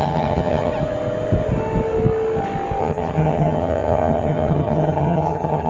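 Electric Onewheel hub motors whining at several steady pitches that step up and down as the boards speed up and slow. Under them is a constant rumble of the tyres on the dirt trail and wind buffeting the microphone.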